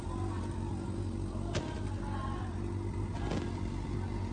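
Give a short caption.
Suzuki GSX-R600 inline-four engine starting and running at a steady idle.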